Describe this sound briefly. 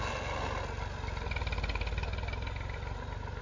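Massey Ferguson 240 tractor's three-cylinder diesel engine working under load as its front blade pushes a heap of soil.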